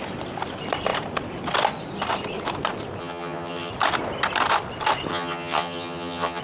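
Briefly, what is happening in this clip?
Cordless impact driver driving screws into treated-lumber framing in short, fast rattling bursts, with a few single sharp knocks before the bursts.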